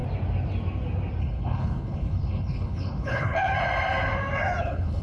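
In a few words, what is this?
rooster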